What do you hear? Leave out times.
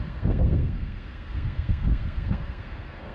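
Strong gusting wind buffeting the microphone, rising and easing in irregular gusts.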